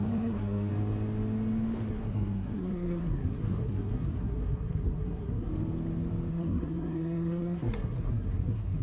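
Mazda MX-5's four-cylinder engine under load, heard from inside the cabin: the revs rise slightly, drop about two seconds in, then hold steady. A single sharp click comes about seven and a half seconds in.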